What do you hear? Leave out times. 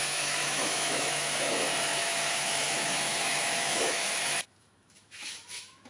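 StarQ W3 electric pressure washer running, its high-pressure water jet hissing against a car's body panels over the steady hum of the motor and pump.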